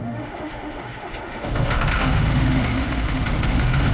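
An engine starting: it turns over quietly for a second or two, catches about one and a half seconds in, and runs on steadily.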